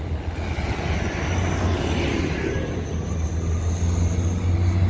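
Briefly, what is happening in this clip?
A procession of diesel tractors driving past one after another, engines running steadily with gliding pitch as each passes. Short horn toots sound among them.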